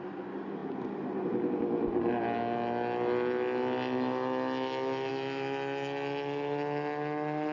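Classic race car driving past at speed: its engine grows louder as it approaches, then from about two and a half seconds in it holds a strong, clear note that slowly falls in pitch as the car passes and pulls away.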